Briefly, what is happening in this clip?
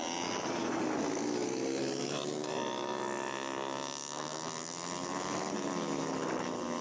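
Several 150 cc racing motorcycles, two-strokes and four-strokes together, revving through the corners, their overlapping engine notes rising and falling over and over as they brake and accelerate.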